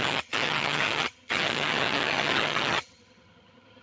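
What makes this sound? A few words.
compressed air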